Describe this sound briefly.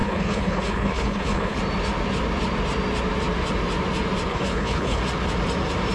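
Airbus H125 single-engine turboshaft helicopter running at power for a vertical takeoff.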